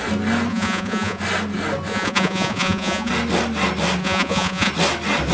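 Japanese-style hand saw cutting through a wooden tabletop, rasping back and forth in quick, even strokes, about three a second.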